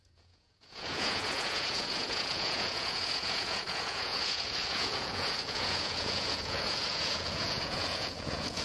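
Ashoka-brand ground chakkar (spinning firework) going off: a faint fuse fizz, then about half a second in it catches into a loud, steady hiss with a high whistling tone through it as it spins and sprays sparks.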